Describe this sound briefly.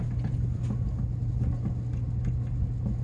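A steady low hum in the background, with scattered light clicks and knocks as a plastic snowmobile oil reservoir and engine-bay parts are handled.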